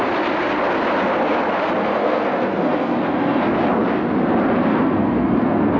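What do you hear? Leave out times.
Four Kawasaki T-4 jet trainers flying over in formation, their twin turbofan engines giving a loud, steady rush of jet noise.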